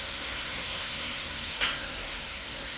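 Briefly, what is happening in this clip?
Chicken pieces sizzling hard in hot oil in an aluminium pot as they go in and are stirred.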